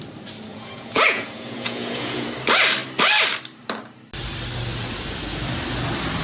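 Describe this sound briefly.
Impact wrench driving a bolt on a cut-off saw's base in several short, loud bursts.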